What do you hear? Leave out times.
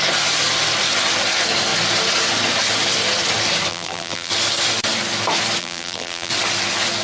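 Chicken pieces and freshly added tahini sizzling in a hot frying pan while a spatula stirs them.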